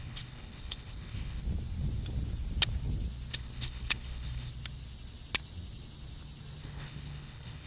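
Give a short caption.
Flint and steel being struck: a few sharp, widely spaced clicks.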